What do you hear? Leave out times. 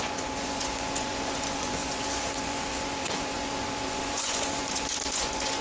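Paper and cardboard rustling and scratching in short, scattered bursts as a cat squirms and paws inside a small cardboard box.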